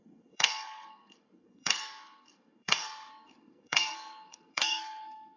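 Five gunshots about a second apart, each ringing a steel target with a metallic tone that fades before the next shot.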